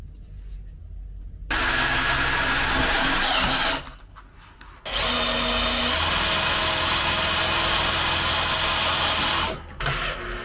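Makita cordless drill driver driving self-tapping screws through plastic solar-panel mounting brackets into the panel frame. It runs twice: a short burst of about two seconds starting about one and a half seconds in, then a longer run of about four and a half seconds from about halfway.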